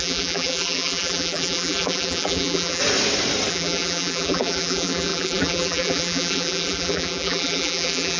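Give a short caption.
Okra frying in oil in a pan: a steady sizzle with scattered crackles and pops.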